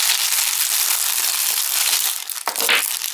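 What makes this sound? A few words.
plastic bag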